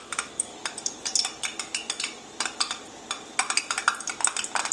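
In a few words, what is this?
frying food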